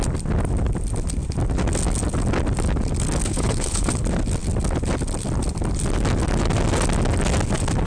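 Steady wind noise buffeting a bike-mounted action camera's microphone on a moving road bike, loud and unbroken, mixed with road noise from the bikes.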